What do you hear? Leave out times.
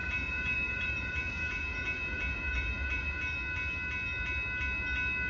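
Grade-crossing warning bell ringing steadily with an even, repeating strike while a Union Pacific limestone freight train rumbles through the crossing.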